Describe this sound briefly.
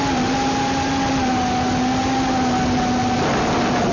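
Brushless motors and propellers of an FPV quadcopter, heard through its onboard camera's microphone.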